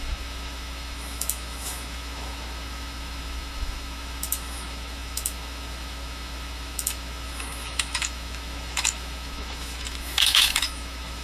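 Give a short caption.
Computer mouse clicks and keyboard keystrokes, sparse and irregular, over a faint steady electrical hum.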